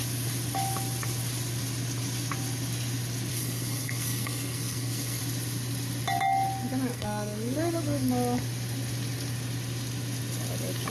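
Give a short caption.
Garlic sizzling as it fries in melted butter in a pan while it is stirred, over a steady low hum. A few sharp knocks of the utensil on the pan.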